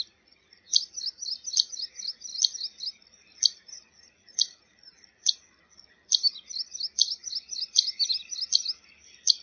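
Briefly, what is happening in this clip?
Zitting cisticola calling.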